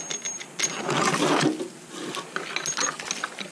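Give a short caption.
Irregular metallic clicks and clinks of a tree climber's carabiners and rope hardware being handled.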